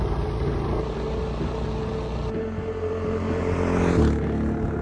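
Motorcycle engine running as the bike rides along. A motorcycle then passes close by, loudest about four seconds in, its engine note dropping in pitch as it goes past.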